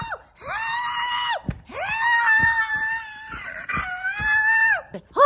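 A person screaming: four long, high-pitched held screams of about a second each, with short breaks between.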